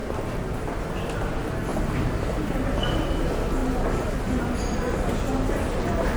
Katowice Dworzec - station walk
walking around, waiting for the train
(Sony PCM D50, DPA4060)